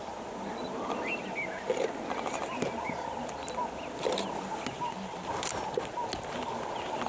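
Lions feeding on a buffalo carcass: irregular wet clicks and crunches of chewing and tearing at the meat, with small birds chirping in the background.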